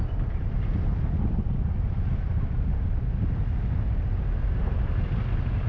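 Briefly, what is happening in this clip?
Steady low rumble of a moving vehicle's engine and road noise mixed with wind on the microphone, unchanging throughout.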